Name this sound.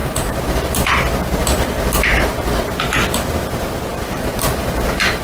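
keyboard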